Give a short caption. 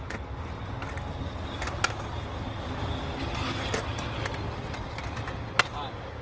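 Skateboarding on concrete: wheels rolling and a series of sharp clacks and knocks from the board's pops, truck hits and landings.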